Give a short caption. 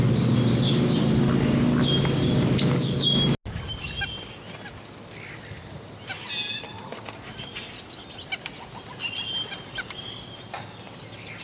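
Wild backyard birds calling at feeders: high chirps and short downward-sweeping squeaky calls over a steady low drone.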